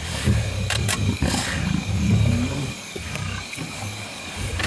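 Lions growling at one another as the pride crowds together, in repeated low growls with short pauses. Two sharp clicks come about a second in.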